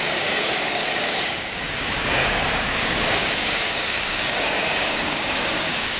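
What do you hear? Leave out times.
Steam locomotives Flying Scotsman and Black Five 45407 venting steam as a continuous loud hiss, blowing off above the firebox and from open cylinder drain cocks low at the front.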